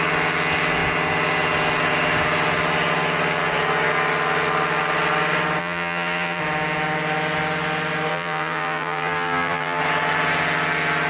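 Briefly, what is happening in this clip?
Paramotor engine and propeller running steadily at a fairly high level, the pitch wavering slightly.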